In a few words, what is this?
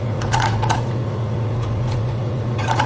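tap water, scissors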